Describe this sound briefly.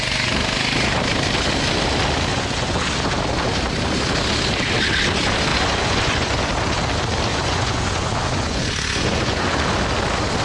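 Racing kart running on track, a steady engine drone under heavy low rumble from wind on the microphone.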